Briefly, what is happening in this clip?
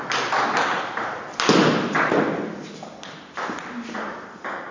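Table tennis rallies: the ball clicks back and forth off the players' bats and bounces on the Cornilleau 540 table in quick, irregular runs of sharp taps.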